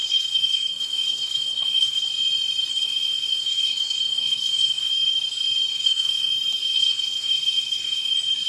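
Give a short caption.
Steady, high-pitched chorus of forest insects, a continuous even drone that does not change.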